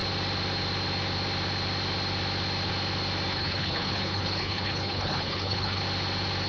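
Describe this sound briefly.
Detroit Diesel Series 60 11.1-litre inline-six diesel running steadily at raised speed with a high turbocharger whine.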